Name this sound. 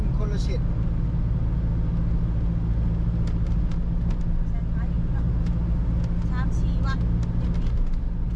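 car interior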